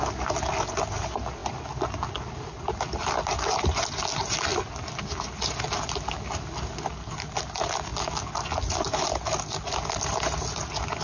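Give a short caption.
A group of young rabbits gnawing a head of white cabbage: many small, irregular crisp clicks and crunches as they bite into the leaves, with light rustling of leaves.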